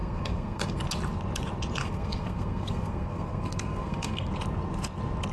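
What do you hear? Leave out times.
Crunching and chewing of crispy battered fried shrimp close to a clip-on microphone, heard as irregular sharp crackles over a steady low hum.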